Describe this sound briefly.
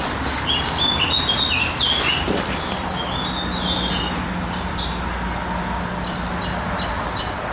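Songbirds singing: quick phrases of high, warbling notes, several in a row with short pauses between them.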